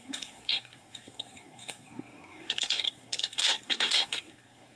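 Plastic wrapper of a chocolate-coated ice cream bar crinkling in a run of short, sharp crackles, a few early on and most bunched together past the middle.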